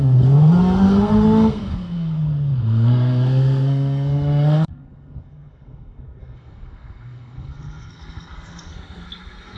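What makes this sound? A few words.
vehicle engine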